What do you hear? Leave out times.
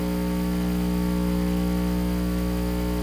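Steady electrical mains hum in the sound system's audio feed: an unchanging low hum made of several steady tones, with nothing else standing out.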